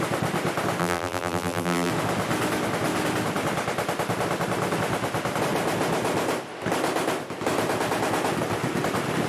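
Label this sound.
machine gun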